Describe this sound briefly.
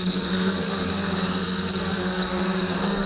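Motor and propeller of the camera-carrying model aircraft, heard from on board.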